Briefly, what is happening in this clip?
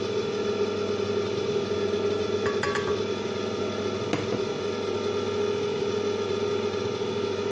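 Electric stand mixer's motor running at a steady pitch while it stirs dry flour in a steel bowl.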